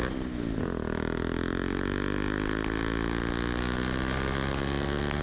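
Bajaj Dominar 400's single-cylinder engine running through an aftermarket exhaust under way. Its note dips about half a second in, then rises steadily as the bike accelerates; the exhaust is very loud.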